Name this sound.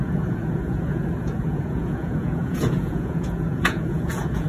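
joint cracking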